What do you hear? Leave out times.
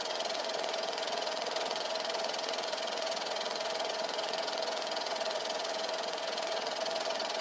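8mm film projector running: a steady mechanical whir over an even hiss, with one constant mid-pitched hum.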